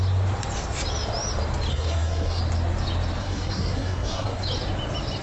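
Small birds chirping repeatedly, short high calls that grow busier toward the end, over a low steady hum.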